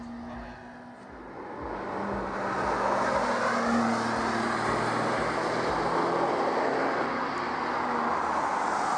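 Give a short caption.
Two high-performance vehicles passing at speed on a race circuit, one after the other.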